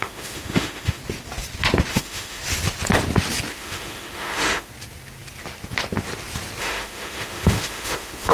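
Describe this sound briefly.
Toe joints popping as a chiropractor manipulates the toes one after another: several sharp, separate cracks at irregular intervals, with soft handling noise between.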